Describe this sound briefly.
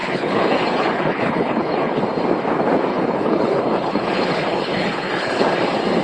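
Airliner's engines running, a steady roar with a thin high whine in it.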